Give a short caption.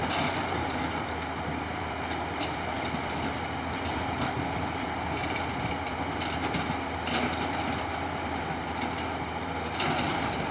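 Diesel engine and hydraulics of a large tracked excavator running steadily as it works a quarry rock pile, with occasional clanks and rattles of rock and steel.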